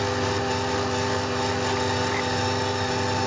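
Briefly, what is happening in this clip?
Valtra A93 tractor's diesel engine running at steady working speed, driving an Agrimaster KP2600 flail mower through the PTO shaft while it cuts grass. A constant drone with several held tones and a hiss over it, unchanging throughout.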